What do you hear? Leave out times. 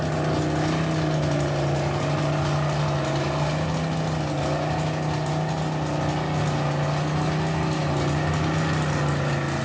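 Engine of a lifted mud truck running steadily at idle, its deep pitch wavering only slightly.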